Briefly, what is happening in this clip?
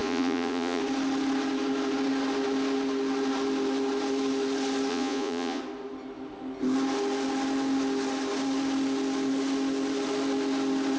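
Union Pacific Big Boy No. 4014's steam whistle blown in three long blasts, each a chord of several tones at once.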